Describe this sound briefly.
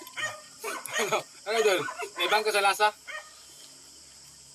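Men laughing, with short murmured vocal sounds in bursts.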